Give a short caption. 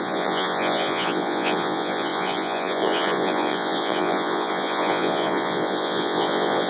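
Waterjet cutter's high-pressure jet cutting a sheet on the water-filled cutting table: a steady, unbroken hiss and rush of water.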